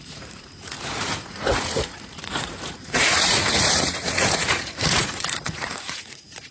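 Dry fallen leaves crackling and rustling in irregular bursts as a gloved hand pushes through the leaf litter. The loudest burst comes about three seconds in.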